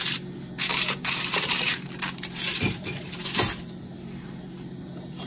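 Aluminium foil chocolate-bar wrapper crinkling in several bursts as it is folded over by hand, with two dull knocks near the end of the crinkling. A steady low hum runs underneath.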